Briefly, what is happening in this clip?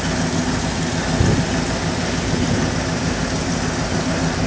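Engine idling steadily.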